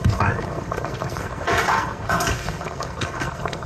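A metal spoon basting fried snapper with bubbling brown stew sauce in a pot: a short clink against the pot near the start, a louder scrape and slosh of sauce just under two seconds in, then the sauce simmering.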